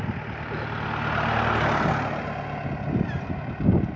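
Motor vehicle engine running on the road, heard under wind and road noise. The noise swells to its loudest about two seconds in, then eases off.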